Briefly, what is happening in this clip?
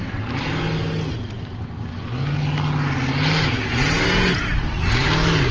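Formula Offroad competition vehicle's engine revving hard, its pitch climbing and falling again and again.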